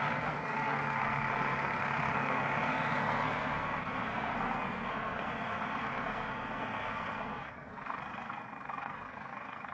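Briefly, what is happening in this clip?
Diesel engine of a Zetor Forterra 140 HSX tractor working under load as it pulls tillage implements through the soil.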